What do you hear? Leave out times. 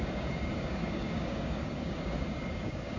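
Container freight train rolling through on the rails, a steady rumble that slowly gets quieter.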